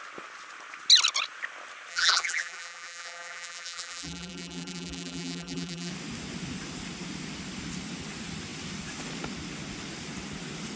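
A plastic snack packet crinkling in three short bursts, then a steady background hiss.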